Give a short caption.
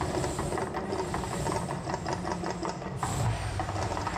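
Mirage volcano eruption show.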